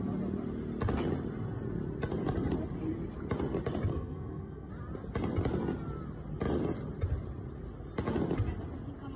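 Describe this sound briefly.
Aerial fireworks shells bursting over a crowd.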